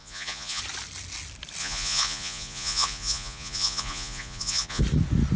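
Open wood fire crackling, with scattered small pops and snaps. A louder low rumbling sound in uneven pulses starts about four and a half seconds in.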